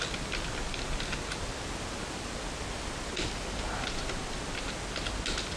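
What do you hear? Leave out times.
Typing on a computer keyboard: irregular key clicks, a few sharper than the rest, over a faint steady hiss.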